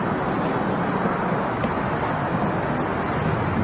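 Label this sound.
background noise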